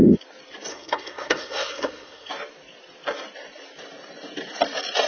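A loud low rumbling burst that cuts off abruptly about half a second in, followed by faint, scattered scratching and rustling of dry nest grass as a raccoon paws and noses into a robin's nest, growing busier near the end.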